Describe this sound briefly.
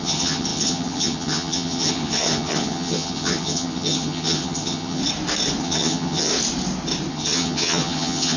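Fillet knife clicking and crunching faintly as it cuts along a corvina's small bones, a run of short, irregular clicks.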